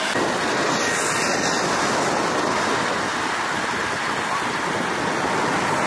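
Steady outdoor rushing noise, the open-air ambience of a street, swelling about half a second in and easing off again after a couple of seconds.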